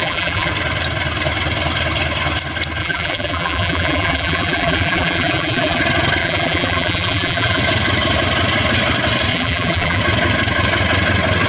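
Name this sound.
train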